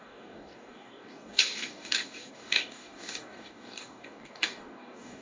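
Hand spice grinder twisted over a bowl, giving a run of about six sharp crunching cracks as salt and pepper are ground, then a short hiss near the end.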